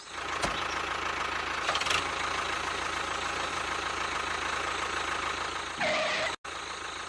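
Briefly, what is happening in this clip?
Tractor engine running steadily, with a few brief dips in level.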